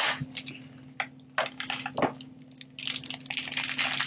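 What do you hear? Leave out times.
A Num Noms toy package's plastic cup and peel-off lid crinkling and tearing by hand as it is opened. The sounds come in short irregular bursts.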